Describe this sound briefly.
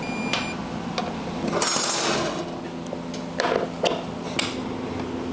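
Click-type torque wrench clicking as brake rotor bolts are tightened to 8 foot-pounds.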